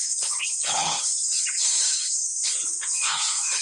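Steady high-pitched drone of insects in forest ambience, with scattered bird chirps. A man gives a short grunt or cry about a second in.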